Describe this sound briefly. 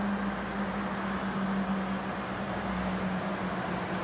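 A train running past on the Pajares mountain line.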